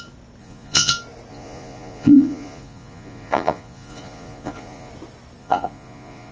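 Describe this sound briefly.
Scotch being poured from a bottle into a glass tumbler.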